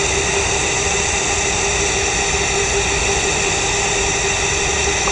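TIG welding arc burning on carbon steel at about 85 amps: a steady hiss with a faint constant tone underneath, unchanged throughout.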